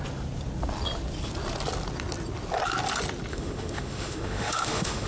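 Boots or hands scraping and crunching on rock and loose gravel in two short bursts, about two seconds in and again about four seconds in, over a steady low rumble.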